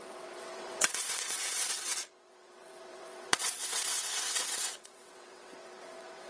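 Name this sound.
welder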